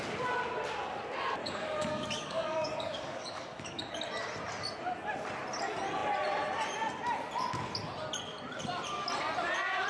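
Gym sound of a basketball game: a basketball dribbled on a hardwood court, with short high squeaks of sneakers and voices of players and spectators echoing in a large hall.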